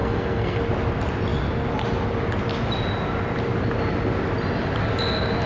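Table tennis balls clicking off paddles and tables at several tables at once, over the steady hubbub of a large, busy hall, with a few short high squeaks in the second half.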